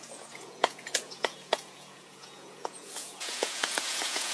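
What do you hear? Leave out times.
Hand digging and scraping in dry soil.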